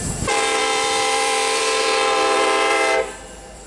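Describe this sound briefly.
Union Pacific 1989's air horn, an EMD SD70ACe, sounds one long, steady blast of several notes together.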